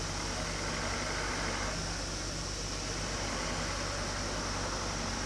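An engine idling steadily: a constant low hum under general outdoor noise.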